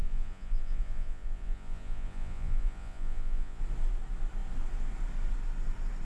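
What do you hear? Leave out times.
Car driving on the road, heard from inside the cabin.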